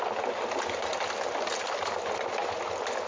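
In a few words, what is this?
wood fire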